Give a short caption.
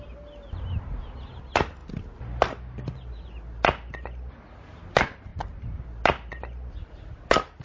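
Forged hatchet splitting small pieces of wood on a log chopping block.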